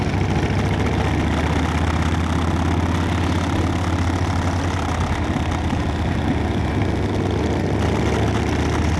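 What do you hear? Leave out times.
Motorcycle engine running during a ride.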